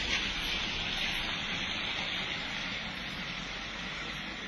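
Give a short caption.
Steady hiss of rain and vehicle tyres on a wet road, slowly fading.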